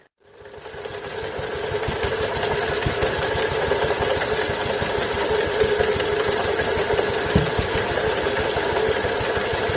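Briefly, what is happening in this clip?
Wolseley WD2 stationary engine running steadily, belt-driving a Stuart Turner water pump, with a fast, even knocking tick and water pouring from the pump's outlet. The pump's remaining knock is of uncertain cause, which the owner wonders may be a valve.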